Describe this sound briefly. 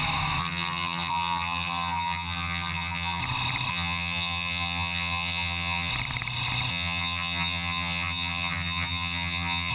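Dragster engine at full throttle on a quarter-mile pass.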